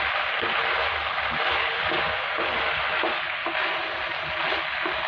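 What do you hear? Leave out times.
Macaroni and diced vegetables sizzling in a steel pot while a spatula stirs them, with a steady hiss and scattered knocks of the spatula against the pot.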